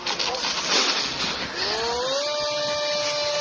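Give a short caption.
Small electric RC plane's motor spinning up.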